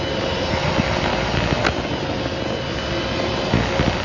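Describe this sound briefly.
Roomba robot vacuum running, its motor and brushes giving a steady whine and hum.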